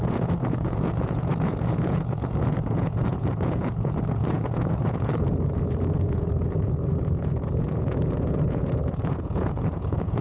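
Motorcycle engine running steadily at road speed, with wind buffeting the rider's microphone. A faint steady hum joins for a few seconds past the middle.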